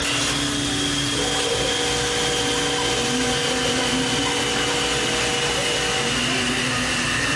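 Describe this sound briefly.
A small electric motor running steadily with a whir, its pitch slowly sinking.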